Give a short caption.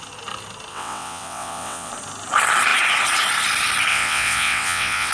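SEVEN&ME moka-style coffee maker brewing.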